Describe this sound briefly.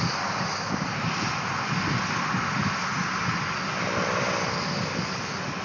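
Distant combine harvester running steadily through a corn field, a constant engine and threshing drone, with wind buffeting the microphone.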